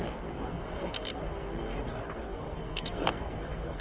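A few small, faint clicks of a spoon against a dressing bowl, twice in quick succession about a second in and again around three seconds, as dressing is spooned onto a salad, over a low steady background hum.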